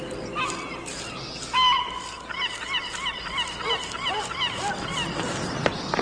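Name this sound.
birds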